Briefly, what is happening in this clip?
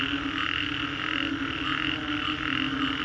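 Dense chorus of many frogs calling continuously after a rainstorm: a high, rapidly pulsing layer of overlapping calls over a steady low hum.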